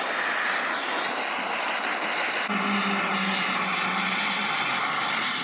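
Handheld gas blowtorch running with a steady hiss as its flame scorches the surface of the wooden shelf to darken the grain.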